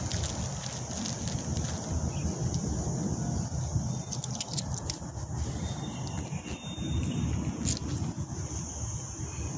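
Steady high-pitched insect drone from the roadside trees, over a low rumble, with a few short sharp clicks in the middle and one louder click about seven and a half seconds in.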